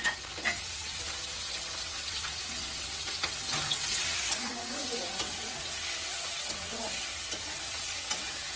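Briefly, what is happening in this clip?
Pieces of eel frying in oil in a kadai, sizzling steadily, while a metal spatula stirs them and scrapes and clicks against the pan.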